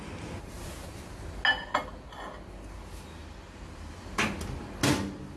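Ceramic ramekins clinking as they are set down, a few light ringing clicks, then a microwave door shut with a sharp knock and latch click near the end, the loudest sound.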